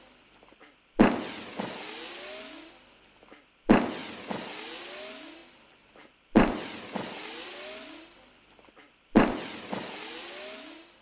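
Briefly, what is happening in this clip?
Firework bouquet tube with zingers firing.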